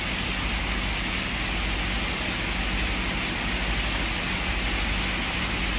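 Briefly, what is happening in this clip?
Heavy rain pouring down steadily in a torrential downpour.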